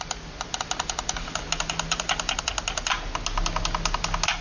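Side thumb buttons of a HyperX Pulsefire Raid gaming mouse being pressed, giving several crisp clicks, the two sharpest about three seconds in and near the end. A fast, steady ticking runs underneath.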